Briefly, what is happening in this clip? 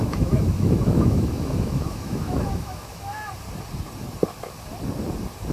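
Wind noise on the microphone, swelling and easing in gusts.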